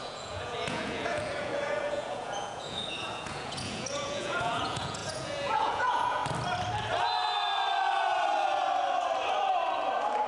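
Volleyball rally in a sports hall: knocks of the ball being played, with players shouting. About seven seconds in, a loud burst of sustained shouting and cheering from several players as the point is won.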